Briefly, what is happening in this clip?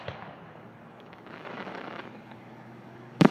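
Aerial fireworks shells bursting.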